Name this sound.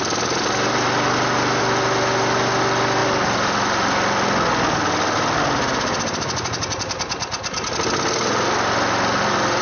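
lawn mower engine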